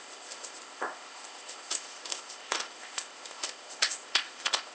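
Light, irregular clicks and taps of sleeved trading cards being picked up and set down on playmats, about ten over a few seconds.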